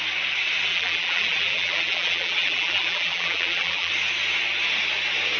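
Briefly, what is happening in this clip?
Corded electric drill boring into the concrete floor at the base of a wall.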